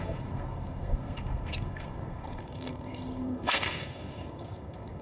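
Water lapping and dripping against a fibreglass boat hull, with small scattered clicks, and one brief sharp splash a little past halfway through.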